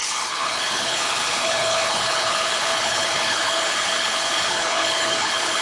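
Shop vacuum hooked to a miter saw's dust port running steadily: a constant rush of air with a faint steady whine.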